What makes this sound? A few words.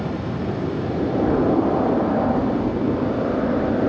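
jet engine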